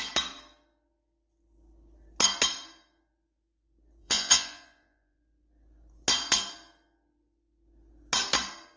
Sound effects > Objects / House appliances
METLImpt-Samsung Galaxy Smartphone, CU Frying Pan, Two, Quick Bangs, Tent Stake, Metal Clank Nicholas Judy TDC
Two, quick frying pan bangs, tent stake or metal clanks.
bang, clank, frying-pan, metal, Phone-recording, quick, stake, tent